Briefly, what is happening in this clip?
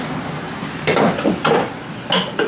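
Wooden guitar body blanks and metal tools being handled on a wooden workbench: an irregular string of knocks and clatters, some with a short metallic ring.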